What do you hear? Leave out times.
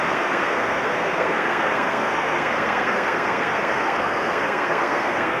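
Steady rushing roar of whitewater rapids.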